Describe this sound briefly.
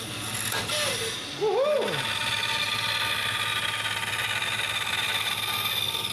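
A small electric power tool running with a steady whine of many tones.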